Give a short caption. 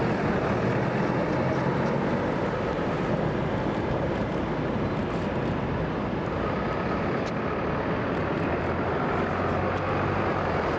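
Large fire-service trucks driving slowly past one after another, their diesel engines running and tyres on the road.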